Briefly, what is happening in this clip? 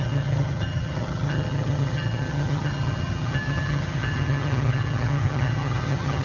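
BNSF diesel freight locomotives passing at speed.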